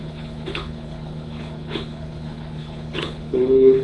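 Playing cards being turned over one by one from two piles and laid down on a cloth-covered table: a soft click about every second over a steady electrical hum. About three and a half seconds in there is a brief, louder low hum, like a hummed voice.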